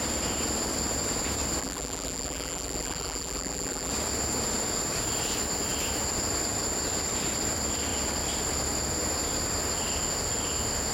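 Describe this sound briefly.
A chorus of insects calling steadily in two even, high-pitched tones, held without a break.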